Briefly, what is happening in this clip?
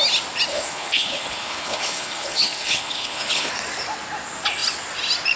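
Call recording for the Australian Little Bittern: runs of short low notes among other wetland bird calls, over a steady high insect buzz.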